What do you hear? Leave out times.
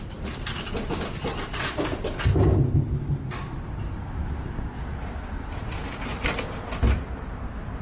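Footsteps on steel floor plates.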